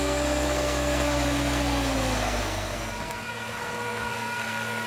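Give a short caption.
Engine of a Miller Nitro self-propelled sprayer running steadily as it drives through a field with a cultivator toolbar.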